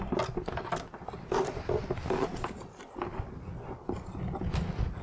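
Handling noise from a plastic replica helmet: soft knocks, taps and scrapes as padding inserts are pressed into place inside the shell, mostly in the first half.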